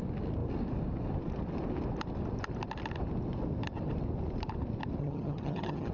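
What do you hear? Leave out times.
Wind buffeting the camera microphone and tyres rolling fast over a dirt trail during a mountain-bike descent, with rattles and knocks from the Mooto-X RSL bike.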